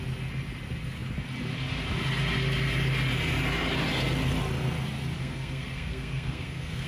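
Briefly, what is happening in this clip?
Zero-turn riding mower's engine running steadily under load as it cuts tall, overgrown grass.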